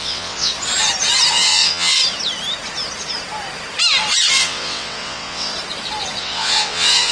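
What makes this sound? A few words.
parrot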